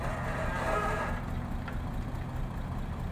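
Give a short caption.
Diesel engines of a crawler excavator and a loaded dump truck running steadily.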